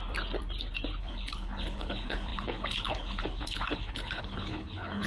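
Close-miked eating of soft braised duck feet: irregular wet clicks and smacks of chewing and of fingers picking at the tender, fall-off-the-bone meat.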